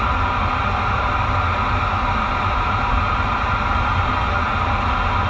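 Steady rushing noise and low rumble of a fighter jet heard from inside the cockpit in flight, with no changes or distinct events.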